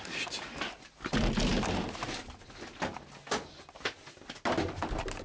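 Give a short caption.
A string of knocks, thumps and handling noises, like objects and doors being bumped while a camera is carried around a room.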